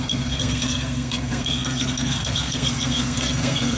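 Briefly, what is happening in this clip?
Takoyaki cooking at a street stall: metal utensils clicking, clinking and scraping against the takoyaki pan, with faint frying. Underneath runs a steady low hum and a high, fluttering whine from stall equipment.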